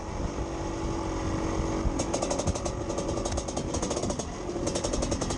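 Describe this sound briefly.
Two-stroke dirt bike engine revving up and down in quick bursts as it rides a rough trail, steadying briefly.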